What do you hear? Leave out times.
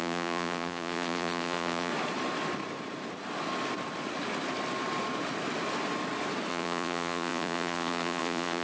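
Water gushing from a pipe outlet into a treatment tank, a steady splashing rush, with a faint steady whine beneath it.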